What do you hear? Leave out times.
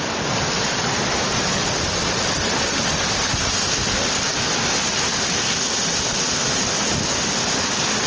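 Sea surf washing against shoreline rocks, a steady rush of breaking waves, with wind buffeting the microphone.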